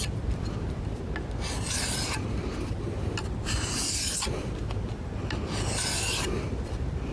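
An O1 tool-steel knife blade drawn across a diamond sharpening plate in four strokes, each about half a second long and about two seconds apart, the diamonds cutting at the steel.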